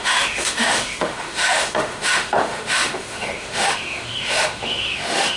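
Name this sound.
heel shave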